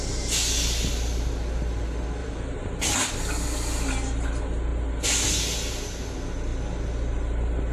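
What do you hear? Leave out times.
Steady low rumble of a Metro-North M7 railcar under way, heard inside its restroom.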